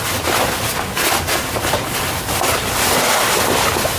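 Fabric carry bag rustling and scraping as it is pulled off a folded travel cot, in several short swishes, the loudest about three seconds in.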